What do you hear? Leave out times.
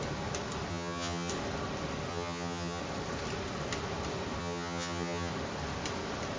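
Straw fire flaring under a wire grill as a bonito fillet is seared: a steady rush of flame with scattered sharp crackles and pops.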